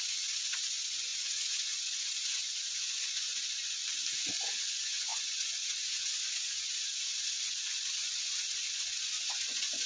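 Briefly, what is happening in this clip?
Shredded cabbage sizzling in oil in a metal kadai on a gas stove, with short scrapes and clinks of a metal ladle stirring it now and then. The sizzle slowly gets quieter.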